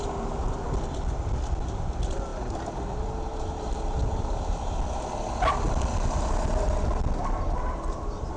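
Wind rumbling on the microphone of a camera riding along on a moving bike, mixed with city street traffic. A brief sharp chirp comes about five seconds in.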